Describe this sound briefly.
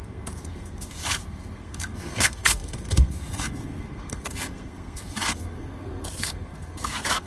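Steel mason's trowel scraping and spreading mortar on concrete blocks.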